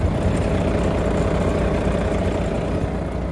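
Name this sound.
truck engine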